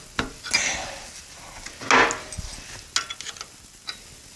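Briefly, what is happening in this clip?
Small metal clicks and clinks from hands working on a lathe headstock's parts.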